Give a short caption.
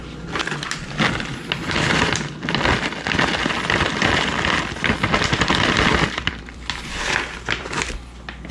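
A resealable plastic bag of shredded cheddar crinkling as the cheese is shaken out of it into a glass measuring cup. The rustling comes in bursts and is broken by scattered sharp clicks.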